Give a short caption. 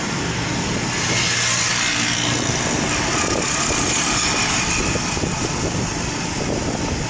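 Small Honda motorcycle engine running steadily while riding, with road and wind noise.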